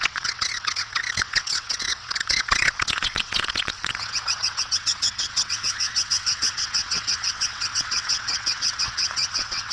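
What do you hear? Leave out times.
Swiftlets twittering.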